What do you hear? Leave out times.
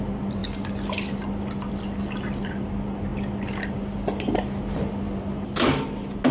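Water poured from a plastic bottle into a mug.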